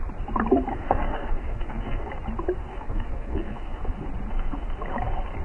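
Muffled water noise heard from a submerged camera: a steady low rumble with a few faint knocks and splashy flickers.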